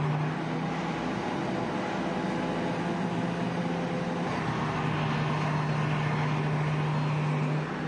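World Dryer Model XA hand dryer running, blowing steadily with a low motor hum.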